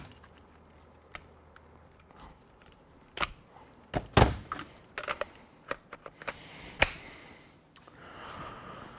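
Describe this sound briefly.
Scattered knocks, clicks and clatters of tools and objects being handled, picked up and set down on a hard surface, coming in bursts.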